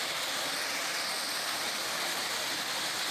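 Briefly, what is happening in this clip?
Märklin H0 model trains running on stamped-metal M-track: a steady rushing rattle of metal wheels on the hollow sheet-steel track, swelling and easing as the trains pass.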